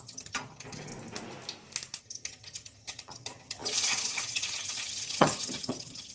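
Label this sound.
frying oil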